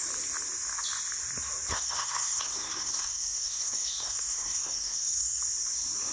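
Steady high-pitched chorus of insects droning in the background, with scattered light clicks and taps.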